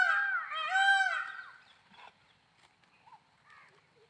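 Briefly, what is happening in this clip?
Goats bleating: scattered quavering bleats.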